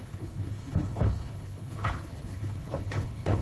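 A handful of sharp clicks and knocks from seasoning containers being picked up and handled, over a low steady hum.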